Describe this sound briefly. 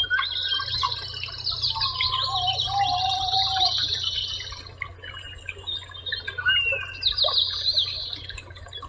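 Forest ambience: several birds singing and calling, with fast high trills that come and go and a few lower whistled notes, over a faint steady low hum.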